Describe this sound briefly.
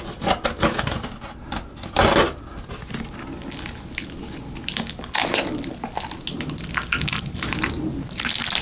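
A clear plastic lid peeled off an aluminium foil tray, with a few scattered clicks.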